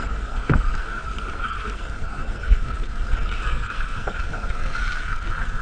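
Kayak being paddled on open water: paddle strokes and water splashing and lapping around the plastic hull, with a low rumble of wind on the microphone. A short knock comes just under a second in, and another a little before three seconds.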